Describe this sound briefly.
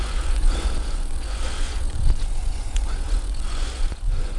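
Bicycle rolling over a rough, cracked tarmac path, heard from the bike: a steady low rumble of tyres and wind on the microphone, with scattered knocks and rattles from bumps in the surface.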